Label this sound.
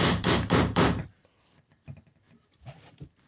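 mallet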